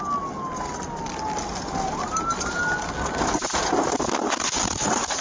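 Police car siren wailing: one slow fall in pitch, then a quicker rise, before it drops out about three and a half seconds in. Behind it is a steady rush of tyres and water spray on a flooded road, which grows louder after the siren stops.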